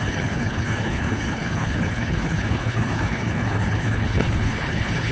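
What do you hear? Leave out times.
ÖBB Nightjet sleeper train rolling slowly across a railway bridge: a steady rumble of wheels on rails with a thin high squeal.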